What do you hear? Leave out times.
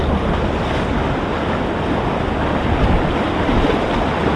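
Rushing whitewater of a river rapid heard from a kayak, a steady churning rush with low thumps of wind buffeting the camera microphone.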